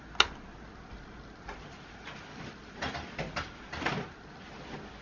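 Laundry being taken off a metal clothes-drying rack: two sharp clicks in the first half-second, then fabric rustling and light knocks of the rack, busiest about three to four seconds in.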